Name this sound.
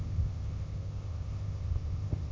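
truck engine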